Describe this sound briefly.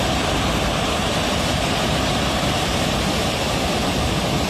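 Qantas Airbus A380's Rolls-Royce Trent 900 turbofan engines running at taxi power as the airliner rolls past, a steady jet rumble and whine.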